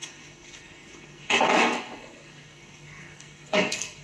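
Two sharp knocks of a knife through a lemon onto a chopping board: the louder one about one and a half seconds in, the other near the end.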